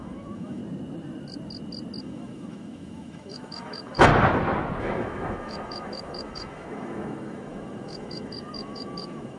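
A single loud firecracker bang about three and a half seconds in, its echo dying away over a second or so.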